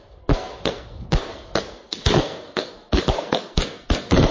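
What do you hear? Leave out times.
Fireworks display: a rapid, continuous barrage of bangs and crackles from aerial bursts.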